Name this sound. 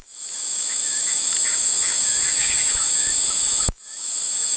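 insects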